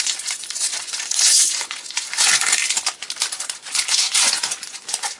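Foil wrapper of a 2012 Bowman Jumbo baseball card pack crinkling and tearing as it is opened by hand, in irregular crackles with a louder one about two and a half seconds in.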